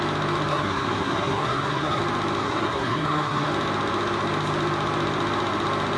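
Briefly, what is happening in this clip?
Film projector running.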